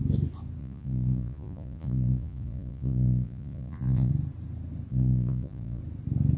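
A domestic cat purring steadily, the low rumble swelling and easing about once a second with each breath in and out.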